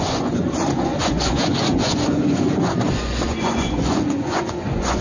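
Boots crunching through coarse, granular snow: a run of irregular footsteps.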